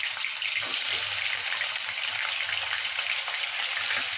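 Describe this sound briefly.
Paneer pieces frying in hot mustard oil: a steady sizzle with fine crackling.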